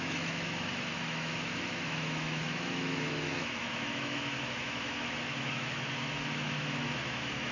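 Steady fan-like background noise, an even hiss with a faint low hum that shifts pitch every second or so.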